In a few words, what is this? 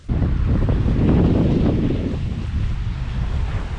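wind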